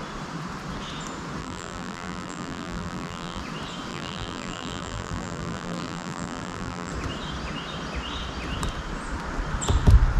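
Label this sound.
bird calls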